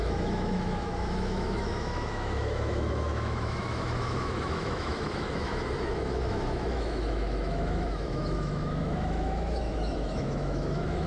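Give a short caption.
Go-kart motor heard from the driver's seat, its pitch rising and falling again and again as the kart speeds up and slows through the corners, over a steady low rumble.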